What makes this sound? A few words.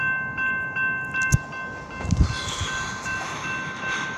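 crossing bell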